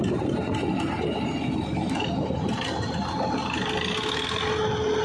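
Tractor-towed mobile brick-making machine working as it travels, its mechanism clattering and ratcheting in quick repeated clicks over the tractor's running engine. A steady whine joins about three and a half seconds in.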